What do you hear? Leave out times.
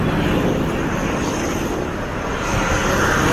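Airplane flying over.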